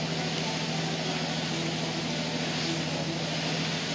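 Steady drone of a boat's engine under way, one unchanging low tone, over a constant hiss of wind and water.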